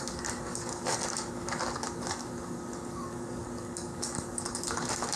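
Crinkling and crackling of a T-port's sterile packet as it is handled and peeled open by hand: scattered small crackles, a lull in the middle, then a denser run of crinkling near the end.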